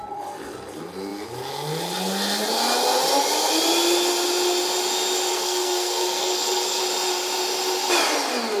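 Vitamix blender motor spinning up over a couple of seconds, running steadily at high speed through a load of ice cream and liqueurs, then switched off about seven and a half seconds in and winding down.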